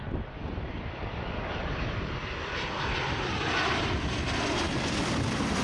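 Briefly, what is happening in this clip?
Ryanair Boeing 737-800 on final approach with gear down, its CFM56 jet engines passing low overhead.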